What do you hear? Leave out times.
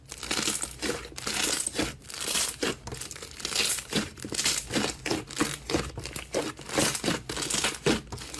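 Hands squeezing and kneading slime, making dense runs of wet crackles and small pops as air pockets burst.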